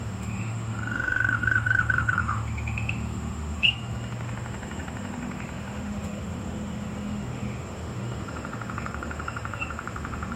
Shuishang Ln., 桃米里, Puli Township - frogs sound
Frogs chirping
Zoom H2n MS+XY
18 April, ~19:00